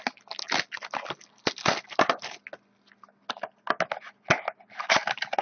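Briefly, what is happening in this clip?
Sealed trading-card box packaging being cut, torn and crinkled open by hand: a run of irregular crackling and rustling.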